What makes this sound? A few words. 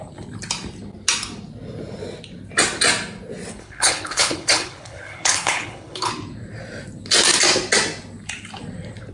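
slurping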